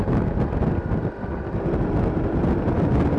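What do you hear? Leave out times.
Yamaha DragStar Classic's V-twin engine running at road speed.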